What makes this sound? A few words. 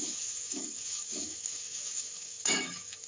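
stirring pan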